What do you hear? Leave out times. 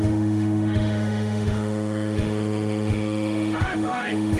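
Steady drone of a jump plane's engines heard inside the cabin during the climb.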